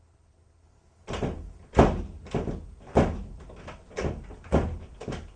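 A run of about eight heavy knocks or thuds on a door, starting about a second in and coming a little under two a second.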